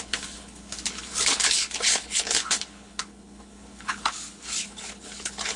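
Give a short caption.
Crinkling of a thin plastic bag as it is cut open with scissors and handled to pull out LED halo rings: dense crackly rustles in several bouts, with short quiet gaps between them.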